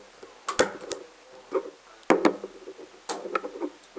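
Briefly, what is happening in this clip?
Irregular plastic clicks, taps and scraping from hands fitting a red Cat6 keystone jack into a grey plastic holder and working a yellow Ethernet cable's wires into it, with a few louder knocks scattered through.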